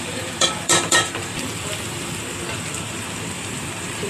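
Perforated steel spoon knocking against the metal cooking pot while stirring cooked biryani rice: three sharp, ringing clinks in the first second or so, then a steady low hiss.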